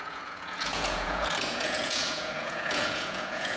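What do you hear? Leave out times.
Glass marbles and small plastic balls rolling around a clear plastic funnel bowl of a toy marble run: a steady rolling whirr with frequent sharp clicks as they knock together and drop through the centre hole.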